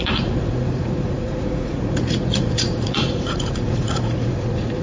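A few small metallic clicks and taps as a hex driver and the stainless-steel cap of a piston-cylinder assembly are handled and the cap is screwed down; the sharpest click comes a little past three seconds in, over a faint steady hum.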